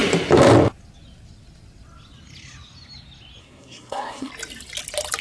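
A loud scrape of a sheet-metal lid on a ceramic jar in the first second, then a quiet spell with faint bird calls. From about four seconds in, water sloshes and drips in the jar of soaking, fermenting rice.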